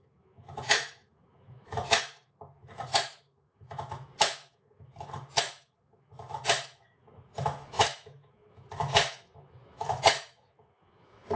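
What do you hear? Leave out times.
Kitchen knife chopping a vegetable on a glass chopping board.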